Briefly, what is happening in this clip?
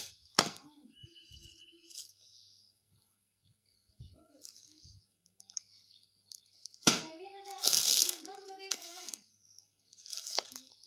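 Plastic shrink-wrap on VHS cassette boxes crinkling as they are handled, with a few sharp knocks as the boxes are set down on a tiled floor.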